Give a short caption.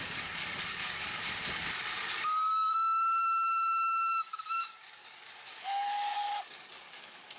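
Miniature steam locomotive's whistle.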